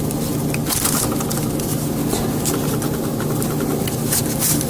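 Small clicks and light scraping of a metal pick and tweezers working the plastic lens-mount latches of a disassembled Casio Exilim EX-Z32 compact camera. The sharpest click comes about a second in, with a few lighter ticks after it and two more near the end, over a faint steady hum.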